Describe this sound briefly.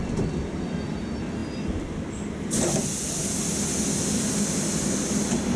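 Interior of a Moscow metro Oka train car at a station stop: a steady low rumble of the train.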